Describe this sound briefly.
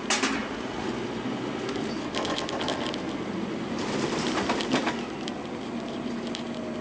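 Scania N230UD double-decker bus's five-cylinder diesel engine running, heard from inside the passenger saloon, its pitch rising and falling as the bus drives. Loose interior panels and windows rattle and click over it.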